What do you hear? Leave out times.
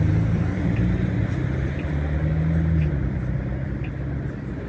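Car engines running at low speed as cars pull out of a parking area and drive past close by.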